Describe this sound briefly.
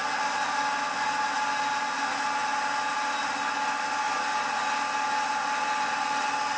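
The integrated bandsaw of a Rüsch RDU 320/600 beam line sawing through a steel beam: a steady mechanical whine with several held tones over a noisy hiss.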